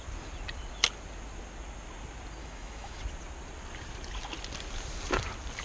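Low, uneven wind rumble on the microphone with a few clicks from handling a spinning rod and reel, the sharpest about a second in.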